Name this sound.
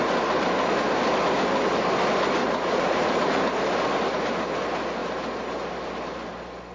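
subway train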